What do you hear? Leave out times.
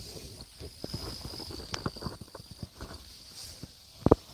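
Handling noise of a fishing rod and spinning reel: irregular clicks, knocks and rustles.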